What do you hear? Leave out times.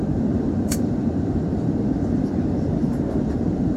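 Steady cabin noise of an easyJet jet airliner in flight: engine and airflow rumble heard from inside the cabin.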